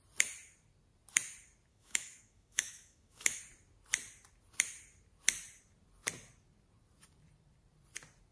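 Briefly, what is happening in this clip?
Scissors snipping through a piece of soft modelling clay.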